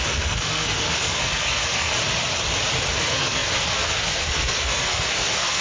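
Outdoor ring fountain's water jets falling and splashing into the basin, a steady rushing hiss. A few low bumps sound near the start and again about four and a half seconds in.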